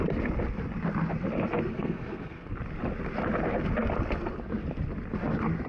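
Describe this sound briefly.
Mountain bike ridden down a dirt singletrack, with wind rushing over the camera's microphone and the tyres rolling on the ground.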